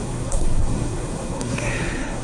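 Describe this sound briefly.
A stylus pen tip tapping on a tablet's glass screen.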